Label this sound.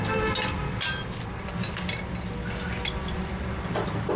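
metal clinks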